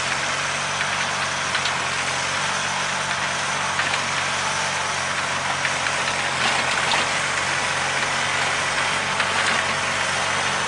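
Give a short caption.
A John Deere 316 garden tractor's Onan B43 twin-cylinder engine runs steadily. It grows louder as the tractor drives up close, with a few sharp clicks and knocks.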